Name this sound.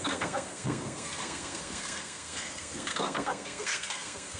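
punch press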